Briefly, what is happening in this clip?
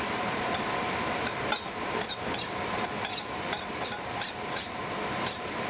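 Utensil clicking against a stainless steel mixing bowl as salad greens are tossed in it, a run of light quick clicks.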